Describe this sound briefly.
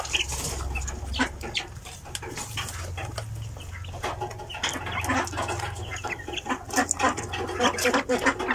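Young chicks cheeping and clucking in a pen, with many short high calls.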